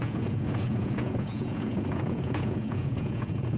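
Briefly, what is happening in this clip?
Taifun 17 motorglider's piston engine and propeller running steadily, heard loud inside the cockpit. Scattered sharp ticks and knocks sound over the drone.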